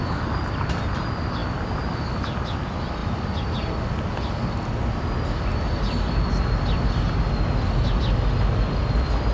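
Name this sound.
diesel locomotive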